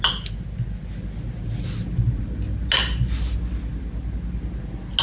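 A kitchen knife cutting peeled potatoes into quarters on a ceramic plate: the blade clicks sharply against the plate three times, about every two and a half seconds, over a faint low hum.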